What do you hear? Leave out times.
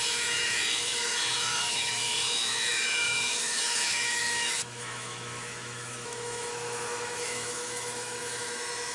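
Factory machinery on a particleboard production line running steadily: a constant hum under a hiss.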